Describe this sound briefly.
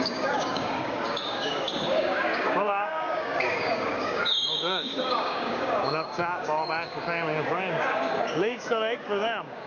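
Live basketball in a gymnasium: a ball bouncing on the hardwood court, with short knocks throughout and a steady mix of players' and spectators' voices echoing in the large hall.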